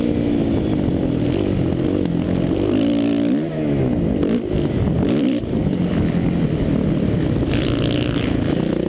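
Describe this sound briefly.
Motocross bike engine heard close up from the rider's helmet, revving up and dropping back again and again as the rider accelerates, shifts and slows through the track's corners and jumps.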